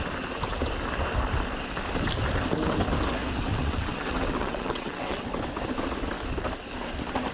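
Mountain bike riding on a dirt trail: wind rushing over the microphone with steady tyre noise and scattered rattles and clicks from the bike.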